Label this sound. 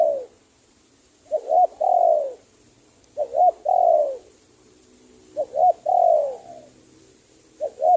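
spotted dove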